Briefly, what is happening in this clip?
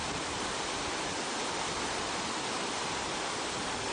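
Whitewater rapids rushing steadily and loudly, an even, unbroken sound of churning river water.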